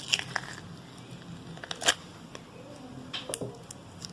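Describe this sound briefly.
Green glitter slime being squeezed out of a plastic tub and handled: sticky squishes with sharp pops and clicks.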